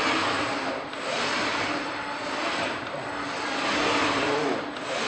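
Five-axis CNC machining centre running its linear and A/C rotary axes simultaneously at high feed in a tool-point tracking move, with no cutting. The servo axes whine and the noise swells and eases a little over a second apart as the table swings back and forth, with a thin steady high tone underneath.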